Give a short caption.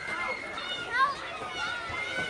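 Several voices talking and calling out at a distance, overlapping.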